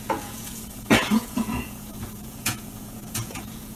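A few scattered kitchen clatters, dishes and utensils knocking, the loudest pair about a second in, over a faint steady hum.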